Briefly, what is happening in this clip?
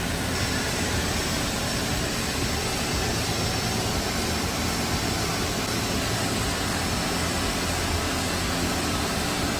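ZBAITU 30 W blue-diode laser cutter running a cut, its cooling fans giving a steady, even whir with a faint high whine over it.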